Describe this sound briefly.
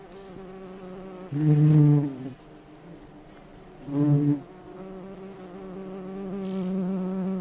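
Bumblebee wing buzz, a low hum that swells and fades again and again as bees fly close.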